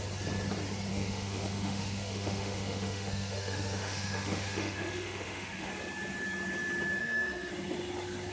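Wet-spray cellulose insulation hose and nozzle running steadily: a continuous rushing hiss of blown fibre and water spray over a steady low machine hum.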